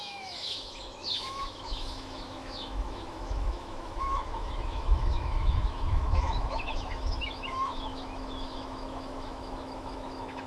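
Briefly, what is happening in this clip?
Small birds chirping outdoors.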